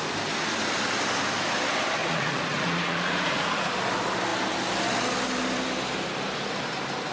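An engine running steadily under a broad rushing noise, its low hum stepping up in pitch about two seconds in.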